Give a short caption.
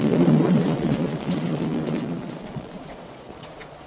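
Two rolls of thunder over steady rain.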